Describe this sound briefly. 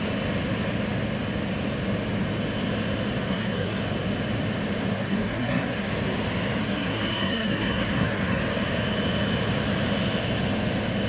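Boeing 777 twin jet engines running as the airliner rolls along the runway: a steady jet rumble with a faint high whine that comes and goes.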